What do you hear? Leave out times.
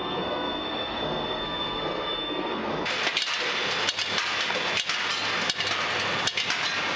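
Skew rolling machine running as it rolls a red-hot steel bar between its rolls. The machine noise is loud and steady.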